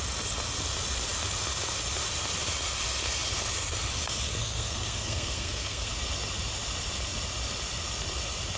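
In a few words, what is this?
immersion heater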